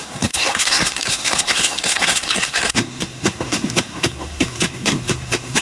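Shovelled soil and clods of earth landing on a heap of dirt, a rapid patter of small thuds and crumbles. About halfway it thins to scattered taps over a low steady hum, which stops just before the end.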